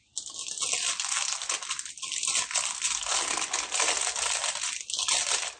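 Plastic packaging of bagged diamond-painting drills crinkling as it is handled and unwrapped, a continuous rustle with a brief break just after the start.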